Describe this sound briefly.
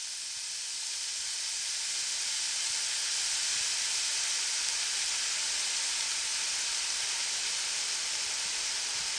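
Thick beef steaks sizzling on a hot grill grate: a steady, high hiss of searing meat that slowly fades.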